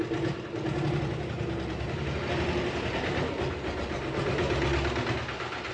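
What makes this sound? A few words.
motorcycle engine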